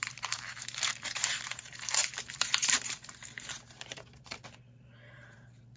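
Foil wrapper of a Pokémon TCG Scarlet & Violet booster pack crinkling and tearing as the pack is opened: dense crackling for about three seconds, then a few scattered crinkles before it goes quiet.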